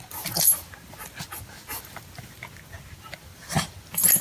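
A Pekingese puppy making short dog sounds while play-biting a plush boxing-glove toy held in a hand: a few brief noisy bursts, one loud about half a second in and a louder cluster near the end.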